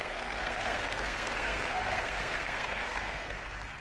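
Large audience applauding, a dense steady clapping that dies away near the end.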